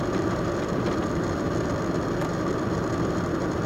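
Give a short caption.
Steady street noise from cars running slowly through standing floodwater, a constant wash of engine and water sound with a faint steady hum.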